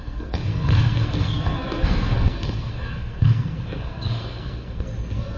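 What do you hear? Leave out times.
A volleyball being hit during practice.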